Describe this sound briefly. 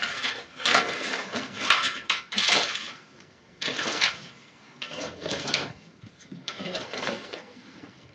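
Dishes and kitchenware clattering in short, irregular bursts as they are handled and moved on a shelf.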